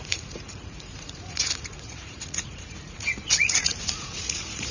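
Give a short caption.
Dry leaves and twigs crackling and rustling underfoot in irregular bursts.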